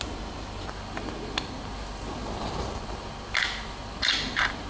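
Sharp little metallic clicks and taps from watchmaking tools on a divers watch case as it is set up to be opened, two of them louder a little past the middle.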